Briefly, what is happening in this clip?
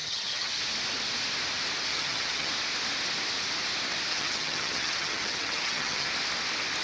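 Loud, steady, even hiss that cuts in abruptly and stays unchanged.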